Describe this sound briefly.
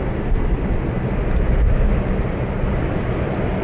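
Jet airliner engine noise: a steady, continuous roar.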